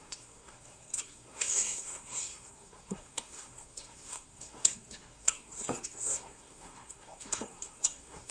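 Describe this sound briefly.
Close-miked eating sounds of two people chewing chicken and rice eaten by hand: irregular short smacks and clicks.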